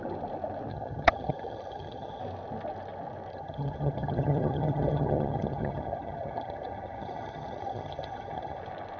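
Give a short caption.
Muffled water noise heard by a camera underwater.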